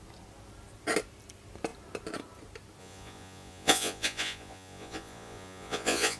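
Small metal clicks and clinks of pliers working a bent wire link into its holes in a circuit board, in several short clusters of taps.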